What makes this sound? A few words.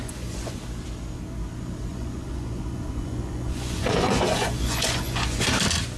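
handling noise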